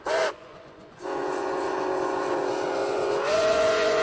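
Freight locomotive's multi-chime air horn: a short toot, then a long blast starting just over a second in, its chord stepping up in pitch about three and a half seconds in.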